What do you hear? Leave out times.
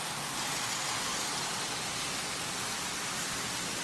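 Several Lionel O-gauge toy trains running at once on three-rail tubular metal track: a steady whirring rumble of locomotive motors and wheels on the rails, swelling and fading a few times as a locomotive passes close.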